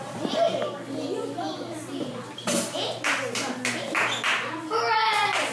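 Children's voices in a classroom, then a quick run of about six sharp hand claps halfway through, followed by a child's voice.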